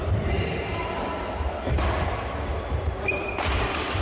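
Badminton racquets striking a shuttlecock in a doubles rally: three sharp hits about two seconds apart, with a short squeak just before the last one.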